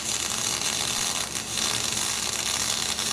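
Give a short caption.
A MIG (gas metal arc) welding arc burning steadily.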